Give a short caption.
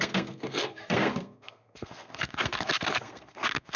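A hammer smashing terracotta clay pots.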